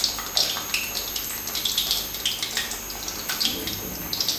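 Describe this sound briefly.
Hot ghee sizzling in a karahi around frying pakoras, a steady hiss with frequent sharp crackles and pops.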